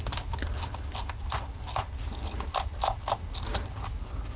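Scattered small clicks and taps of a precision screwdriver and a plastic speaker housing as its bottom screws are undone and the red plastic case is handled and eased apart. The two sharpest clicks come about a second and a half and two seconds in.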